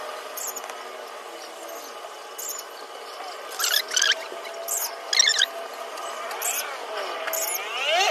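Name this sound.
bird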